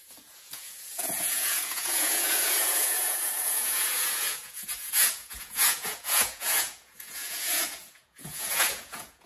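A boxed baby bouncer being dragged and handled: one long scrape lasting about three seconds, then a run of short scrapes and knocks.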